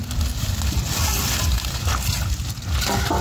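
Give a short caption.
Hands groping and squelching in wet mud among water hyacinth, with scattered crackles and rustles from the plants and small sloshes of muddy water.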